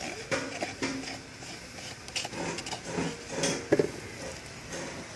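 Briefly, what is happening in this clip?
A putty knife scraping thick epoxy and wood-flour paste out of a plastic mixing cup into a plastic bag, with irregular scrapes, light clicks of the blade against the cup and crinkling of the plastic.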